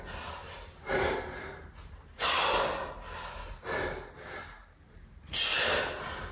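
A man breathing hard under exertion: two forceful exhales about three seconds apart, with quieter breaths between them, in time with the reps of a kettlebell squat press.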